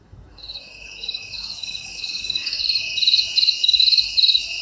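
Google Assistant's bedtime-routine nature sounds played from a phone's speaker: a chorus of chirping crickets that fades in and grows steadily louder, with rapid repeating chirps.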